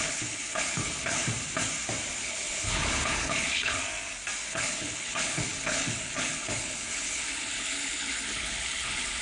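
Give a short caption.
Sticker labeling machine running.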